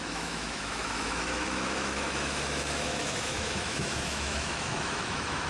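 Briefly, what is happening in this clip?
Double-decker diesel bus pulling away and passing close by.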